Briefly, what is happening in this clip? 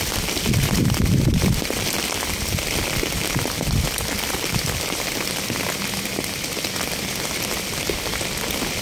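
Steady rain falling, with many separate drops ticking sharply over an even hiss.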